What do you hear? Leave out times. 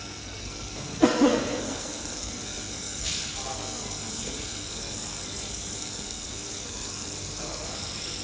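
Steady hiss from a robotic laser welding head running a weld along a seam in a metal plate.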